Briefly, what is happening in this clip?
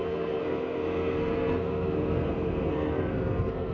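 Quad bike engine running at a steady speed while riding along a road, with wind rushing over the microphone.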